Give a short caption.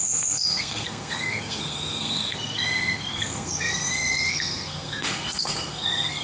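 Two juvenile northern goshawks calling from the nest, begging for food: a run of short, repeated rising-and-falling calls.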